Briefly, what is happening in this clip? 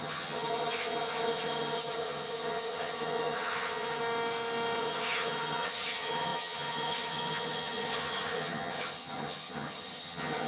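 CNC router spindle milling a profile groove into an MDF panel: a steady high whine with harsh cutting noise.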